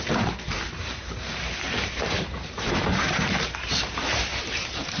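Cardboard shipping box being handled and opened: irregular scrapes, knocks and rustles of cardboard and packing tape.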